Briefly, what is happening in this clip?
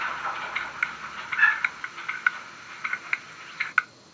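Recorded Class 08 diesel shunter engine from a DCC sound decoder, played through the model locomotive's small speaker, ticking over with the loco at a standstill.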